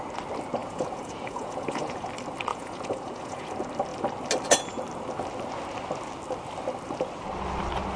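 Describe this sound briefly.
Light rain dripping: scattered drops ticking over a faint hiss.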